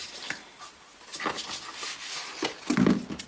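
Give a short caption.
Hands rummaging in a cardboard box of packaging.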